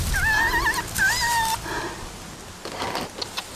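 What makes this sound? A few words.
chicken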